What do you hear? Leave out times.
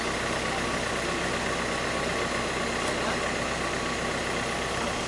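A vehicle engine idling steadily, with faint background voices.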